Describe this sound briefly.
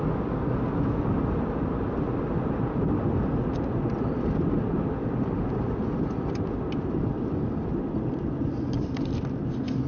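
Car engine heard from inside the cabin.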